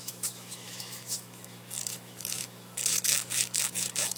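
Emery board rasping in short strokes against a white-faced capuchin monkey's fingernails, scattered at first and then coming quicker and louder about three seconds in. A steady low hum lies underneath.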